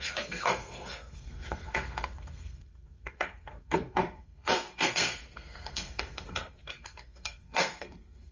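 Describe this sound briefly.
Irregular sharp metallic clicks and clinks of bolts and small hardware being handled and threaded in by hand against the snowmobile's metal chassis, over a low steady hum.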